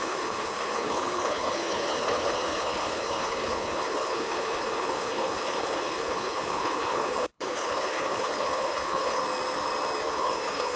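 Greenworks 10-inch cordless electric chainsaw running under load, its motor whining steadily as the chain bores straight into a dry fir log in a plunge cut. The sound drops out for an instant about seven seconds in.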